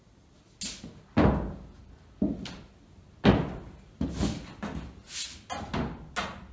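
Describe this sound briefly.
Sheet-metal stovepipe knocking and clanking as sections are handled and pushed together. A quiet start gives way to sharp bangs.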